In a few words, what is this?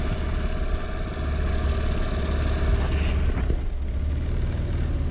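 outboard motor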